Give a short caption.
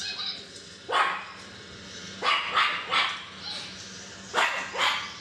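Pug barking repeatedly: sharp barks in short bunches of two or three, over a steady low hum.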